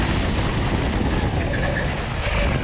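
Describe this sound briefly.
Sodi rental kart engine at racing speed, heard onboard, its pitch climbing slowly as it accelerates and dropping back as it slows, several times over. A heavy low rumble of wind and vibration on the microphone runs under it.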